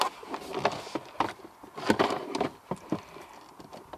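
Vauxhall Astra H's plastic glove box trim knocking and scraping as it is handled into place, with loose wires rustling: an irregular run of small clicks and knocks.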